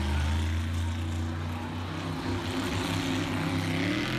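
Monster truck's supercharged V8 engine running loud and revving, its pitch shifting up and down several times as the throttle changes.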